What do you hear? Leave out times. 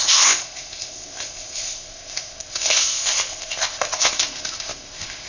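A small paper sachet of vanilla sugar is handled and torn open by hand.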